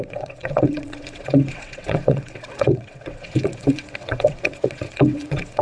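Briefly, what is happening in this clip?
Underwater sound heard through a camera's waterproof housing.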